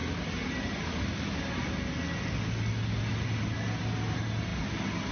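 Steady low hum under an even hiss, with faint voices in the background.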